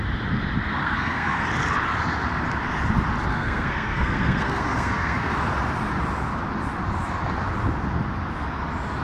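Steady noise of road traffic on a busy multi-lane street, swelling as vehicles pass from about a second in and easing off later.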